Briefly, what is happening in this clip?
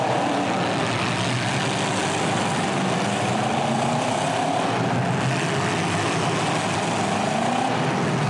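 Several demolition derby cars' engines revving loudly, repeatedly rising and falling in pitch as the cars accelerate and ram one another.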